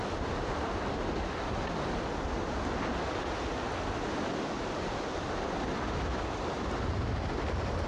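Crystal Geyser, a cold-water geyser driven by carbon dioxide, erupting: a loud, steady rush of water jetting up and spraying back down.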